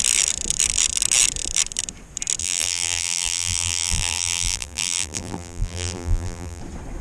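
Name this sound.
fishing reel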